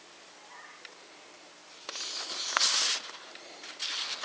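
Paper instruction booklet rustling as it is handled, in one rush of about a second starting about two seconds in, with a light click in it and a couple of faint ticks near the end. The rest is nearly quiet.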